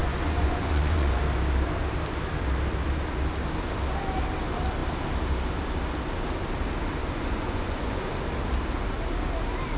essen, rathaus galerie, click wall
A clicking wall at the ground floor entrance of the gallery, that is underneath the bridge construction.
Projekt - Klangpromenade Essen - topographic field recordings and social ambiences